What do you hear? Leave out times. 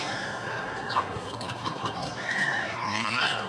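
A flock of Chilean flamingos honking and calling, with many short goose-like calls overlapping.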